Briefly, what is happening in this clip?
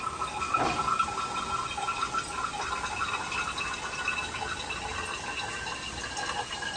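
Distilled water running from a burette into a glass volumetric flask, topping the sodium hydroxide solution up to the graduation mark: a faint trickle with a thin ringing tone that slowly drops in pitch.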